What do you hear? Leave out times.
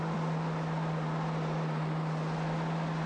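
A 2017 Kawasaki SX-R 1500 stand-up jet ski's four-stroke, four-cylinder engine is running under way at a steady pitch.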